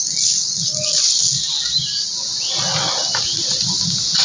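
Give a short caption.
Coca-Cola fizzing and hissing as it foams up out of the bottle after salt is poured in.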